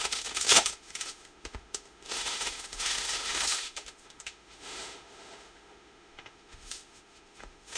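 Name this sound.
card pack wrapper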